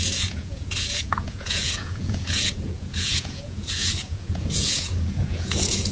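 Kitchen knife slicing a raw onion held in the hand, one thin slice after another: a soft, crisp cutting sound a little over once a second, faint.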